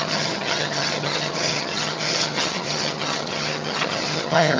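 Steel hand scraper cutting across the grain of a rough wooden tabletop in repeated short strokes, a dry scraping of the cabinet scraper's burr taking fine shavings from the wood.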